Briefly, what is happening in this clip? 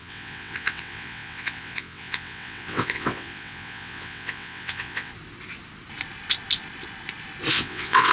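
Scattered small clicks and scrapes of a metal pick and fingers working pieces of a wind-up road-roller 3D puzzle model.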